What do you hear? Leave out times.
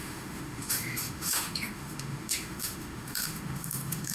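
Close-up eating sounds from two people eating rice and chicken curry with their hands: chewing, biting and wet lip smacks.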